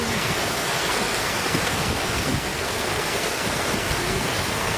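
Shallow floodwater rushing steadily over the edge of a paved road.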